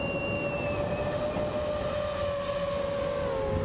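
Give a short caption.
Electric motors and propellers of a small FPV drone on a 3S LiPo pack, heard close up through its onboard camera: a steady, loud whine made of several tones.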